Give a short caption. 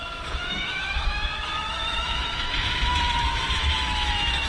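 Indoor electric go-karts running at speed.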